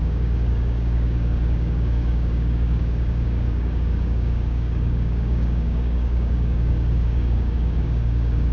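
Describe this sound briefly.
Douglas DC-3's twin Pratt & Whitney R-1830 radial engines heard from inside the cabin, running with a steady drone on the landing approach.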